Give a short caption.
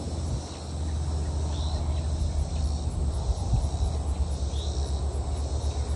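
Steady high-pitched insect trilling in a summer outdoor chorus.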